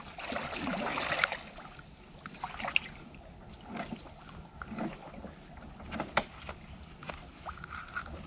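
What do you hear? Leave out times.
Water sloshing and splashing around a man wading in a shallow pond while hauling in a trap line, with irregular splashes and small knocks.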